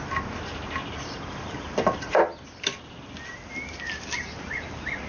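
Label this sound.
moulding flask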